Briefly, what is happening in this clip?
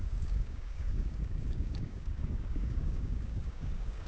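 Wind buffeting the microphone in gusts, a heavy low rumble, over small sea waves washing against shoreline rocks.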